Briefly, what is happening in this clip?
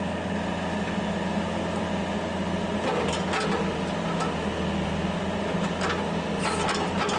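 2010 John Deere 50D compact excavator's engine running steadily under throttle as its boom, arm and bucket are worked hydraulically, with a handful of sharp knocks and clanks from the working machine scattered through.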